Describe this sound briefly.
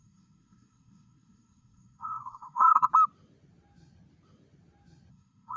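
Zebra dove (perkutut) cooing.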